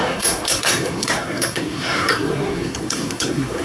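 Sharp, irregular clicks and snaps, about eight in all, from a badminton racket being strung on a stringing machine at high tension (32 lb) as the string and clamps are worked by hand.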